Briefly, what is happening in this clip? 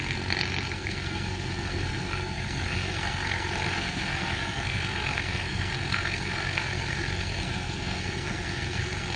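Cessna 182H's six-cylinder Continental O-470 engine and propeller running steadily.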